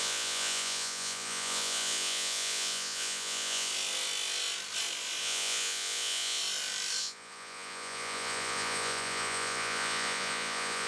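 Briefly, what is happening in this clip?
Steel knife blade being ground on a motor-driven abrasive wheel: a continuous harsh grinding noise.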